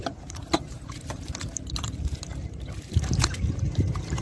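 Hands working through thick wet mud, squelching and slapping, with scattered short sharp clicks; a low rumble grows louder about three seconds in.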